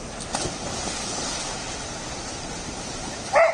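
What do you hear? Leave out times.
Steady rush of flowing river water.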